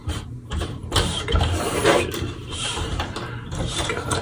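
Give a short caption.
Cardboard jigsaw puzzle pieces being slid, picked up and shuffled across a tabletop by hand.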